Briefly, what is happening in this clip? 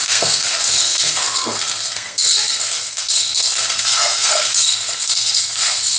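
Parboiled rice grains being dry-roasted in a saucepan and stirred steadily with a spoon: a continuous rustling hiss of hot grains.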